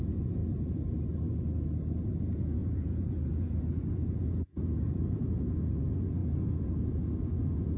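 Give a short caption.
Boeing 737 airliner's jet engines at takeoff thrust, heard from inside the cabin as a loud, steady low rumble during the climb-out.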